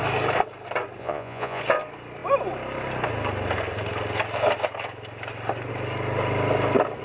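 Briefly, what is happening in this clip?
Polaris side-by-side running slowly through dense brush.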